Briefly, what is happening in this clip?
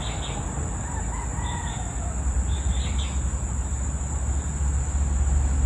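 Evening outdoor ambience.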